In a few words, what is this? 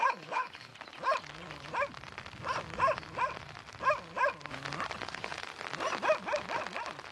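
dog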